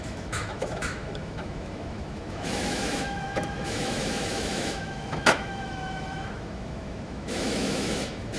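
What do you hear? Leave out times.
Pipe fittings on a screw air compressor's oil separator tank cover being loosened.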